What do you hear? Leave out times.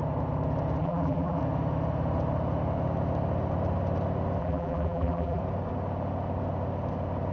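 Harley-Davidson Sport Glide's Milwaukee-Eight 107 V-twin running steadily while riding.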